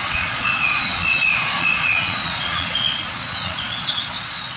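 Small songbirds giving short, high chirps, several scattered through, over a steady background hiss; everything fades out near the end.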